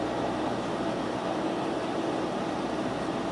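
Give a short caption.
Steady cabin drone of a Bombardier Dash 8's twin turboprop engines and propellers, heard from inside the passenger cabin, with a faint steady tone running through it.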